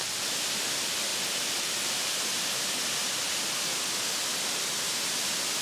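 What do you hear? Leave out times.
Steady rushing water, the even roar of a waterfall or fast river, with a few faint knocks.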